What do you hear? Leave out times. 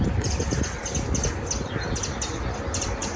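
Birds calling in the dawn chorus.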